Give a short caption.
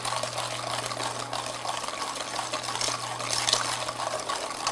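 Wire whisk beating thick, still-grainy chocolate brownie batter in a stainless steel mixing bowl: a steady, wet whisking sound.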